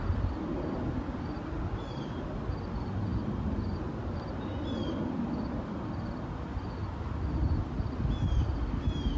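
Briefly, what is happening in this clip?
Outdoor ambience.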